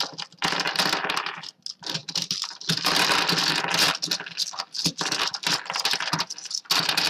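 Plastic pieces of a Rubik's brand 4x4 cube clicking and rattling in quick irregular bursts as its layers are twisted and pieces come off.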